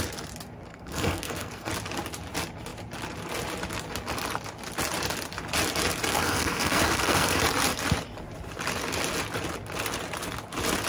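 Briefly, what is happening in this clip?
Plastic mailer bag crinkling and rustling as it is pulled and torn open by hand.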